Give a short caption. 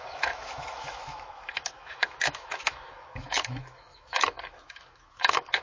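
Ratchet wrench clicking in short, irregular runs as the new master cylinder's mounting nuts are snugged down, with metallic clicks of hand tools.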